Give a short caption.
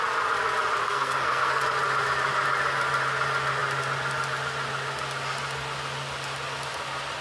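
HO scale model trains running past on the layout, their wheels rolling along the track with a steady low hum.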